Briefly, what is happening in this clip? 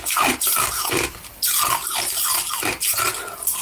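Hard crushed ice being bitten and chewed: a fast, continuous run of crisp crunches, with a few brief pauses.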